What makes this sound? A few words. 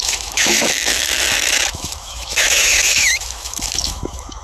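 twigs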